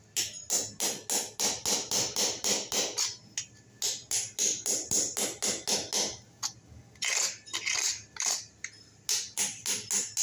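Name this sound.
hammer and chisel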